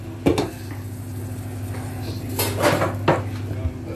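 Kitchen utensil clinking and knocking against a cooking pot and a ceramic plate while cooked greens are served: one knock about half a second in, several clinks around three seconds in, and another near the end, over a steady low hum.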